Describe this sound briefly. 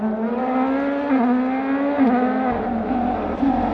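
World Rally Car 1.6-litre turbocharged four-cylinder engines at full attack, the revs climbing hard and dropping sharply again and again through gear changes and braking. The first car is very loud and close.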